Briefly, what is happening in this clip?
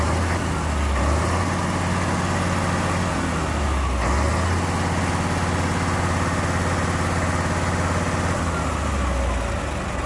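MAN 26.322 truck's six-cylinder diesel engine running.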